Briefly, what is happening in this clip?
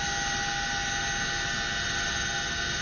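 CH-47 Chinook helicopter running with its rotors turning.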